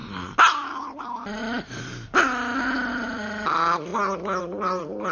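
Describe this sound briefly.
Chihuahua growling and snarling in several wavering bursts, broken by a couple of sharp clicks.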